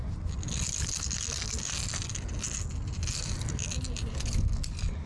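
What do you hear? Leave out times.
Close handling noise.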